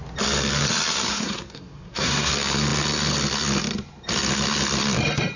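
Cordless ratchet running in three bursts of one to two seconds each as it spins a nylon lock nut down onto a hex bolt and thick flat washer.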